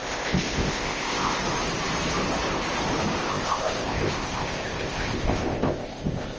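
Tornado wind: a loud, steady rushing noise across all pitches, like a passing train. It eases a little about five and a half seconds in.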